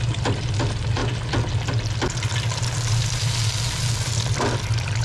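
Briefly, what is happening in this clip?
Breaded crappie fillets deep-frying in hot oil in an electric deep fryer: a steady sizzling hiss full of small pops and crackles.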